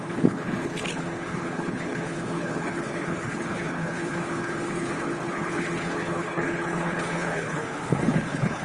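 Motorized canoe's outboard motor running at a steady pitch, then dropping in pitch as it is throttled back about seven and a half seconds in, followed by a few low thumps.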